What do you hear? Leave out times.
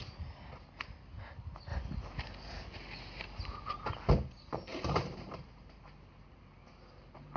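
Scattered thuds and taps of a football being kicked and metal crutches planting on artificial grass.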